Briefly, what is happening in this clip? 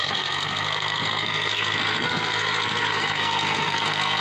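TAFE 5900 DI tractor's diesel engine running steadily while it pulls a tilling implement through the field. The engine grows gradually louder as it comes closer.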